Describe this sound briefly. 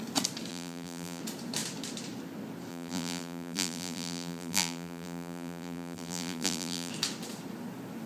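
Irregular light clicks and taps of dry cat food kibble skittering across a hard tile floor and a cat's paws and claws striking the tile as she chases and bats at it.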